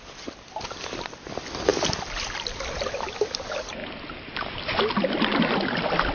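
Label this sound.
river water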